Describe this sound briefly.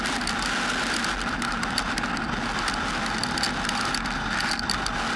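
Steady, loud drone of a car driving on a wet road, picked up by a GoPro mounted on the vehicle.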